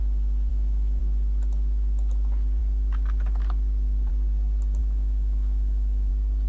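Computer keyboard keystrokes and mouse clicks, with a quick run of typed keys about three seconds in and a few single clicks around it, over a steady low electrical hum.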